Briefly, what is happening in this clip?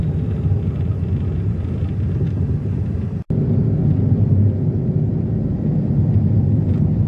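Steady road and engine rumble inside a moving minivan on the highway.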